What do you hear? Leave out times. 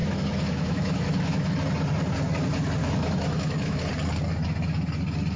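First-generation Chevrolet Camaro SS's V8 exhaust rumbling steadily as the car rolls by at low speed.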